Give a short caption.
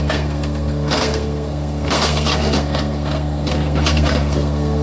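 Yanmar mini excavator's diesel engine running steadily under load, with frequent sharp cracks and knocks as its bucket breaks through felled oil palm trunks and fronds and digs into soil.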